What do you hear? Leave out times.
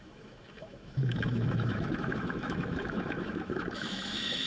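Scuba regulator breathing underwater: a short hiss on each inhale.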